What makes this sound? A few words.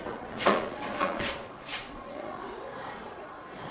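knock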